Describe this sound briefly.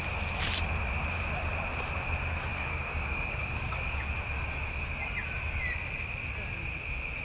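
Outdoor ambience: scattered short bird chirps over a steady high-pitched whine and low wind rumble.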